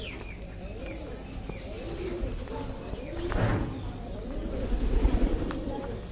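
Feral rock pigeons cooing, faint and repeated in a run of low rolling coos, with a single higher bird chirp right at the start.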